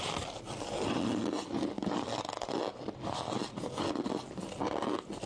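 Hard frost from a chest freezer crunching and crackling in irregular bursts, about once or twice a second, as chunks of it are bitten and broken apart.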